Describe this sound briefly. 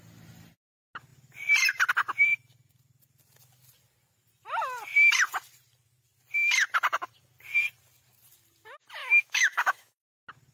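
Grey francolin (desi teetar) calling.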